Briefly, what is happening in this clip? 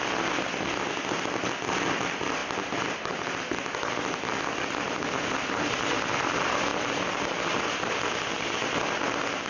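A long string of firecrackers going off: a dense, rapid crackle of small bangs with no pause between them.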